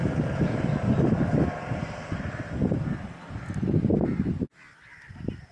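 A road vehicle going by, heard as an uneven low rumble mixed with wind buffeting the microphone. The sound cuts off abruptly about three-quarters of the way in, leaving only faint outdoor background.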